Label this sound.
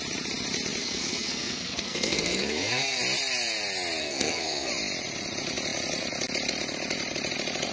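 chainsaw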